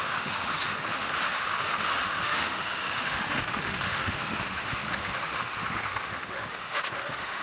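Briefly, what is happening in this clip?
Wind rushing over the microphone of a moving motorcycle.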